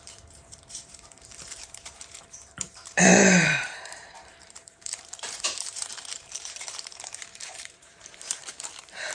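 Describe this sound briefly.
Small plastic bags of diamond-painting drills crinkling and rustling as they are handled.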